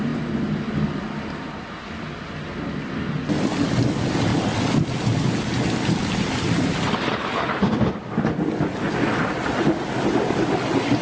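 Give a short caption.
Severe thunderstorm: a torrential downpour hisses steadily.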